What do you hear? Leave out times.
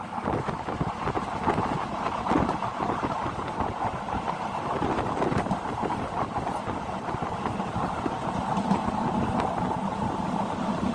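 Express passenger train running along the line, heard from inside a coach: wheels rattling over the track with wind rushing past.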